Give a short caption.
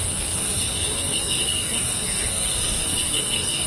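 Steady chorus of insects trilling, with a pulsing trill and a continuous high-pitched buzz.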